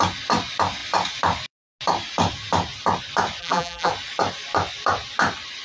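Hatchet chopping into a wooden kuksa blank held on a chopping stump: quick, even strikes about three a second, roughing out the cup. The sound drops out briefly just before one and a half seconds in, and the chopping stops about five seconds in.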